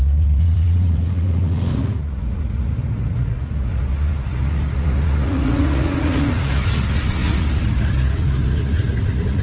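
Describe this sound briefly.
Classic muscle car and hot rod engines running and revving as the cars pull away.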